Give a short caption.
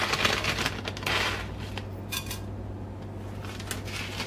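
Hot oil in an aluminium pot sizzling: first in loud, irregular crackling bursts with short gaps.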